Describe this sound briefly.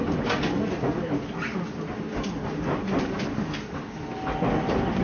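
JR 313-series electric train running, heard from inside the passenger car.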